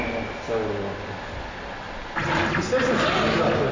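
Men talking indistinctly in a workshop, with a steady high tone that stops about half a second in.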